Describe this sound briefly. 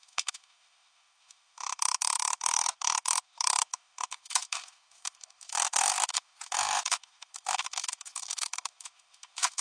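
Hammer tapping a small steel repair panel to bend it over a curved former held in a bench vise.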